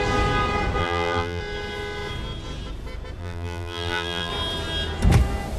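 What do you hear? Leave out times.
Traffic-jam sound: car horns held in long honks over a steady low rumble of engines.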